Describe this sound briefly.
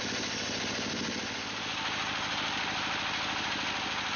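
Band sawmill running, its blade cutting lengthwise through a waterlogged log just pulled from a river.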